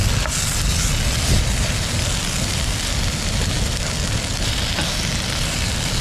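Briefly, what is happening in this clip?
Salmon fillets, cherry tomatoes and broccoli sizzling in a frying pan on a gas camping stove, over a steady low rumble.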